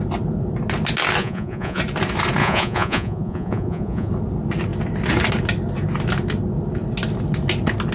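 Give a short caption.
Plastic zip-top freezer bag crinkling and rustling as a raw steak is slipped into it and pressed flat. Before that, a few scattered sharp clicks and knocks.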